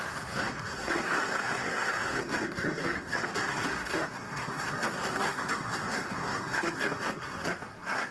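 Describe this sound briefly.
Fire hose nozzle spraying a steady water stream into a burning doorway: a constant hiss with scattered short crackles.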